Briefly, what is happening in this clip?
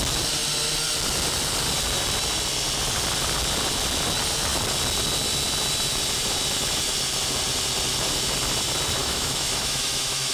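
Syma X8C quadcopter's four brushed motors and propellers whirring loud and close, the pitch shifting several times as the throttle changes.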